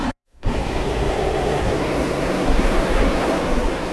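Ocean surf washing onto a beach, a loud steady hiss with wind rumbling on the microphone. The sound drops out completely for a moment about half a second in, then comes back louder.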